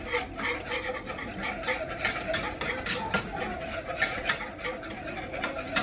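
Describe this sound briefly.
Wire whisk beating enchilada sauce in a metal saucepan.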